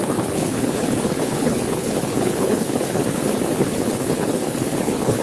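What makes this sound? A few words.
rain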